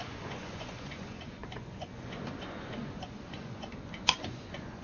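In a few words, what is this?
clock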